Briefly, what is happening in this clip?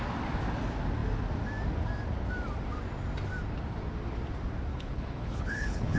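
City street traffic: a steady rumble of passing cars and engines.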